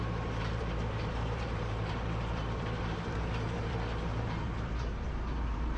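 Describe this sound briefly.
Tractor engine running steadily under a constant low hum, with rattling and clicking over it.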